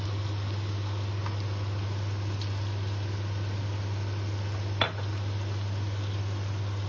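A steady low hum, with the faint sizzle of vegetables frying in a wok beneath it, and one sharp click about five seconds in.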